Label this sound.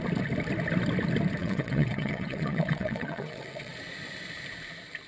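scuba bubbles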